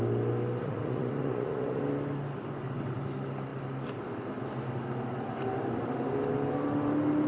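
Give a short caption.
Ford Fiesta ST's turbocharged 1.6-litre four-cylinder engine heard from inside the cabin under hard acceleration on track. The engine note climbs in pitch, falls back.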